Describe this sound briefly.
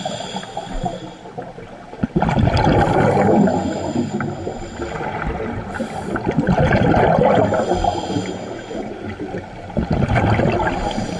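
Scuba diver breathing through a regulator underwater.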